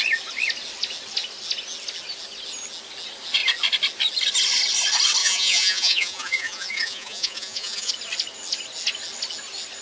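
A dense chorus of many short, high chirping calls from wild animals. It swells to a loud burst from about three and a half to six seconds in, and thinner calling carries on around it.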